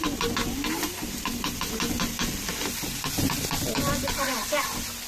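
Chowmein noodles being stirred and tossed in a hot wok, frying, with an irregular run of sharp clicks, two or three a second.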